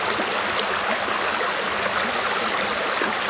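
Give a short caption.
Steady rushing of a stream over stones.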